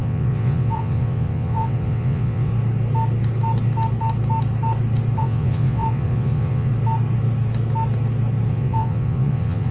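Nokia 1680 classic keypad tones: short single-pitch beeps, one per keypress, about sixteen at irregular intervals with a quick run of them around the middle, as the phone's menus are stepped through. A low steady hum lies under them.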